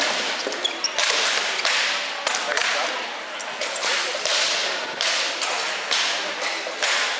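Rattan swords striking shields and armour in a running exchange of blows, sharp cracks and thuds coming about twice a second.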